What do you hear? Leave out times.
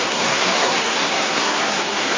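Heavy rain pouring down.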